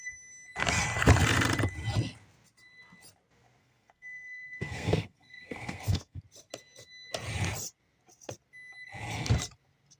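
Traxxas TRX-4M RC crawler's small electric motor and gears running in several short bursts of throttle as it climbs a steep cardboard ramp, with its tyres scraping on the cardboard. A thin, steady high whine carries on between the bursts.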